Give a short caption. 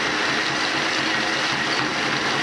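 Hand-cranked target retriever being wound.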